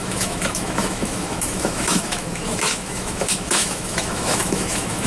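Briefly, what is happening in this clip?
Packing tape ripped off a cardboard shipping carton and the flaps pulled open: about half a dozen short, sharp rips and knocks with rustling of cardboard between them.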